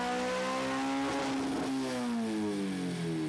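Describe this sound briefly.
Acura RSX Type-S's K20 2.0-litre inline-four, with a cold air intake and full exhaust, doing a dyno pull.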